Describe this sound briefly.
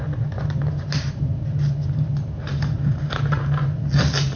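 Stiff cardboard art cards being handled while a paper band is worked off the stack: faint rustling and sliding of card against paper and fingers.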